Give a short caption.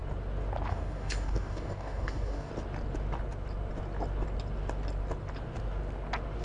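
Close-miked chewing of a mouthful of tahu tek (fried tofu and bean sprouts in peanut sauce): scattered soft mouth clicks over a low steady hum.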